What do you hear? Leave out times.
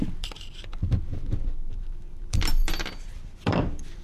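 Metal parts and hand tools clinking and clattering as an electric string trimmer is taken apart, in irregular knocks.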